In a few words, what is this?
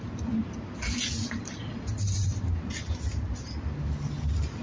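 broom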